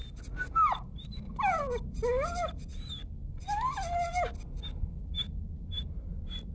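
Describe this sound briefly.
Belgian Malinois whining and whimpering through clenched jaws while hanging from a rope tug toy: a few drawn-out whines that fall in pitch, with short high squeaks between them.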